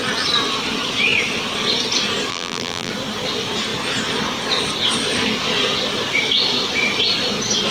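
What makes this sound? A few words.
bees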